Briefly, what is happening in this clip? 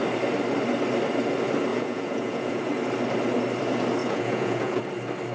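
Bench drill press running with a Time-Sert taper bit cutting the taper into a two-stroke cylinder's head-stud hole.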